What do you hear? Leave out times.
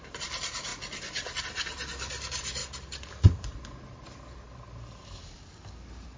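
Paper rustling and scraping as hands rub and press glued paper strips flat onto card stock, with scattered small clicks and taps.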